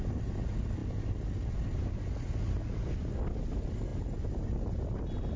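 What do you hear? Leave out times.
Steady wind rush on the microphone of a moving motorcycle, with the bike's engine running underneath.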